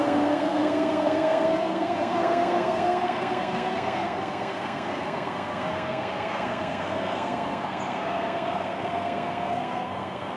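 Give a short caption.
Berlin S-Bahn class 480 electric train accelerating away.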